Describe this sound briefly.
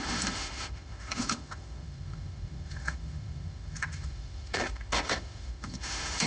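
Sony TC-188SD cassette deck's piano-key transport controls and cassette door clicking and clunking as the tape is ejected and the cassette is taken out. There is a scattered series of sharp clicks.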